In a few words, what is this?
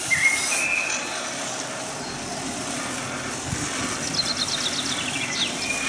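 bird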